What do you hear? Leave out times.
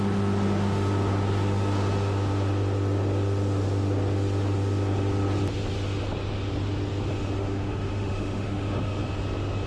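Boat's outboard motor running steadily at cruising speed, an even engine drone.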